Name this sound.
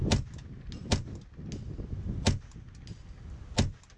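rifle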